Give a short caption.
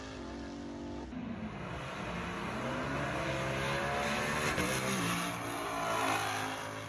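Ford Mustang V8 accelerating hard down a drag strip: the engine note climbs and drops back at each gear change as the car pulls away.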